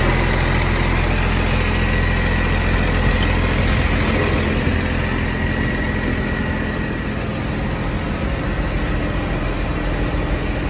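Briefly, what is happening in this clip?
Cummins 6.7 QSB inline-six diesel of a 2011 Ottawa yard truck idling steadily.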